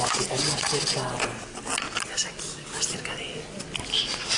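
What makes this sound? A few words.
microphone handling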